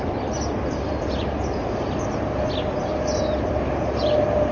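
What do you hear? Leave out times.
Flying fox trolley running along its steel cable.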